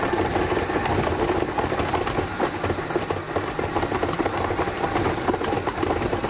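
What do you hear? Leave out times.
Electric stand mixer running, kneading bread dough in its steel bowl.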